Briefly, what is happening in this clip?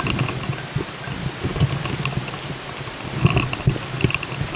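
Footsteps crunching and rustling through dry leaves and brush.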